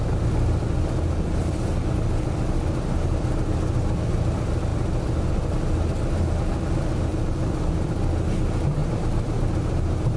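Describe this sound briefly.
A steady machine drone with a low hum runs throughout.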